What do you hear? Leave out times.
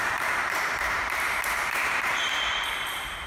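Table tennis rallies: the ball clicking back and forth off the rubber-faced bats and the table in quick runs of sharp taps.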